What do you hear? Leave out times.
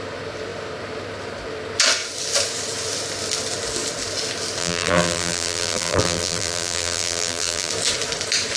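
A chicken leg sizzles as it fries in a hot enamelled cast-iron casserole.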